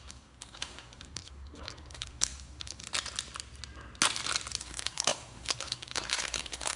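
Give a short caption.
Sticky slime squeezed and pulled apart by hand: wet crackling, clicking and popping in several runs.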